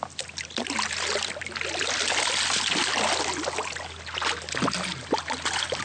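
A hooked fish splashing at the surface beside a kayak as it is reeled in, loudest in the middle, with a few sharp clicks and knocks of the rod and reel.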